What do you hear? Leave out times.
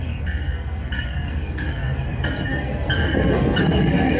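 A GO Transit commuter train passing close by: a string of bilevel coaches rumbling and clattering over the rails, growing louder.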